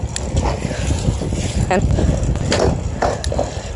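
Low rumble of wind buffeting the microphone and tyre noise from a bicycle being pedalled fast over asphalt. There are a couple of sharp clicks and a brief vocal sound or two.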